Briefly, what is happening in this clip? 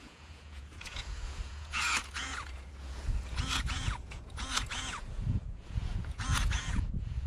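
Battery-powered electric pruning shears cutting grapevine canes.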